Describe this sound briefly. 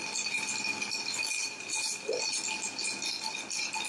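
Ice cubes rattling and clinking against a glass as it is swirled, the glass ringing steadily under the clicks.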